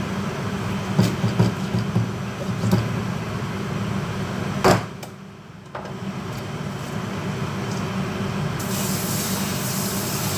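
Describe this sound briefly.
Steady hum of a commercial kitchen's ventilation, with scattered clinks and knocks from handling a stainless steel bowl.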